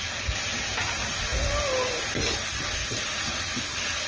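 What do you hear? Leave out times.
Onion, ginger and garlic paste frying in hot mustard oil in a kadai, sizzling steadily, with a spatula clicking against the pan as the masala is stirred.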